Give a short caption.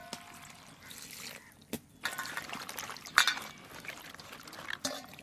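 Hands swishing cut flat beans in a steel bowl of water, water splashing and trickling.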